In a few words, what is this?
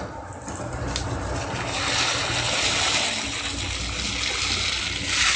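pouring sand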